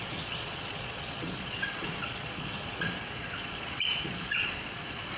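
Marker pen writing on a whiteboard: faint scratching strokes over a low room hiss, with two short, sharp squeaks of the marker tip later on.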